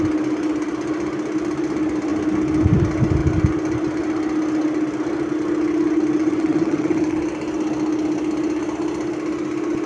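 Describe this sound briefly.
An engine or motor running steadily with a constant hum.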